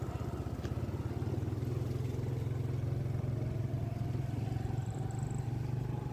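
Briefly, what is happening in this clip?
Motorcycle engine and road and wind noise while riding along.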